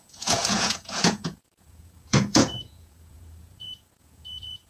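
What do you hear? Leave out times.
Baking paper rustling and the tray scraping as it slides into an air fryer oven.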